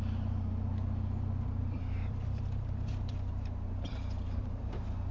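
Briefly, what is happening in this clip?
Truck engine running steadily.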